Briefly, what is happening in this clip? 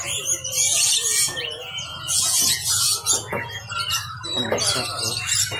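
Many caged birds chirping and twittering at once, a dense, high-pitched chorus that never stops, over a low steady hum.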